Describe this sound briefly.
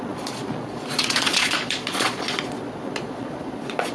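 Plastic wrapper of an emergency bandage crinkling and rustling as it is handled, in short spells of crackling.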